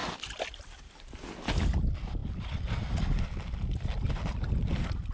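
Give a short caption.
Water sloshing and splashing in an ice-fishing hole as an arm reaches down into it to land a hooked fish.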